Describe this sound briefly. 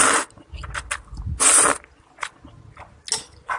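Someone eating a bowl of instant noodles with kimchi.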